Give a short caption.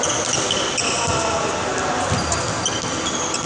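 Badminton rally: sharp racket hits on the shuttlecock.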